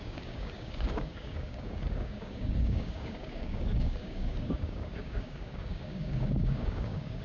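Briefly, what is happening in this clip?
Wind buffeting the microphone on a moving tour boat, coming in uneven low gusts.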